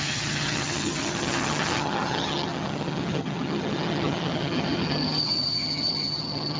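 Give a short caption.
Steam locomotive and its vintage coaches running into a station: first a loud hiss and rumble as the engine passes.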